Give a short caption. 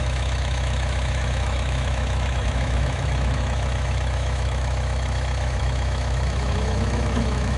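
Komatsu D21P small crawler bulldozer's diesel engine running steadily while it pushes sand.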